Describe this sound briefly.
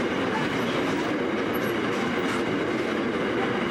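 Container flat wagons of a long freight train rolling past: a steady noise of steel wheels on the rails that holds at the same level throughout.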